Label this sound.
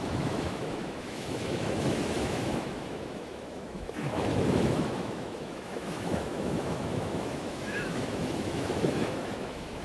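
ocean surf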